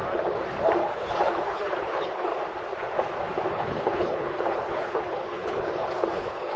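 Water lapping and splashing, with irregular small splashes and ticks over a steady hiss.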